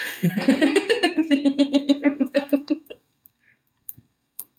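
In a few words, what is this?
laughter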